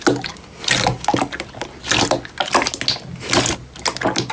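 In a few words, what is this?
slime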